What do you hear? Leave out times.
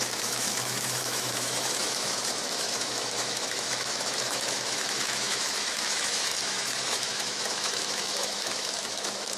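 N gauge model freight train of tank wagons and vans running past close by.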